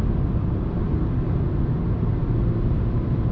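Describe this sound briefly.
Renault Clio IV's 1.2 TCe turbocharged four-cylinder petrol engine cruising at highway speed, with steady road and wind noise.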